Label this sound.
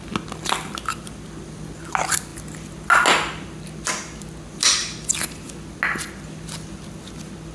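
plastic capsule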